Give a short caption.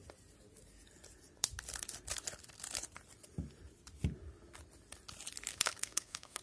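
Plastic wrapper of a hockey card pack being torn open and crinkled by hand, in three clusters of ripping and crackling rustle.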